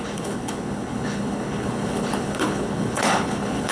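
Handling noise from a two-piece silicone mold being turned in the hands: a few faint ticks, then three sharp clicks or knocks in the second half, the second of them the loudest.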